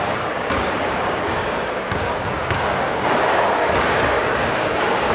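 Basketballs bouncing on a hardwood gym floor in a large echoing gym, with a steady din of hall noise, one heavy bounce about four seconds in and a few short high squeaks around the middle.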